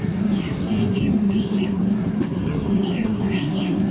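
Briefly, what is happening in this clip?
A steady low machine hum, with birds chirping in short calls above it.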